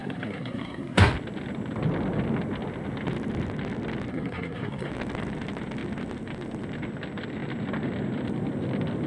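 A single loud bang about a second in, over a steady crackling noise.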